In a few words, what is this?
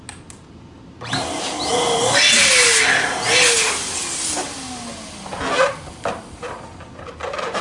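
balloon pump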